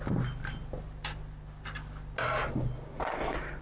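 Desk handling sounds: small plastic and metal model parts and a clear plastic blister tray clicking and clattering as they are set down, followed by two louder rustles of paper as the magazine is opened.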